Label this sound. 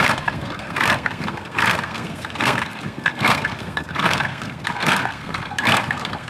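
crowd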